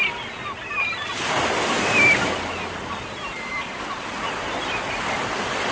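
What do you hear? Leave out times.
Ocean surf.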